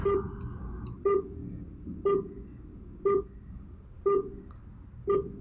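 Short telephone beeps, one a second, six in all, over a faint line hiss: call-progress tones on an answered masked call while it connects to the other party, before the ringback starts.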